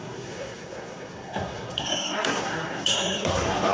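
Basketball bounces and sneaker squeaks on a hardwood gym floor during a free throw, with voices in a large hall. Two short high squeaks come about two and three seconds in, each followed by a sharp thud of the ball. Shouting grows louder near the end.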